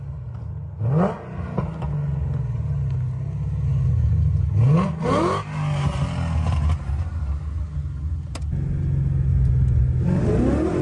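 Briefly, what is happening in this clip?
Ford Gen 1 Coyote 5.0 V8 in a 1989 Fox-body Mustang, running through long-tube headers and accelerating hard, revving up again and again in about seven rising sweeps over a deep rumble.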